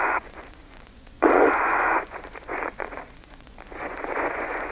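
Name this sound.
radio voices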